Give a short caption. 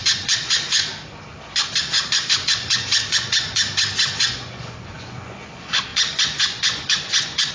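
Little spiderhunter (pijantung pisang) singing.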